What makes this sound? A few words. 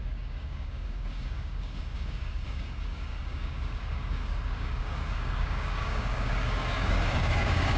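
freight train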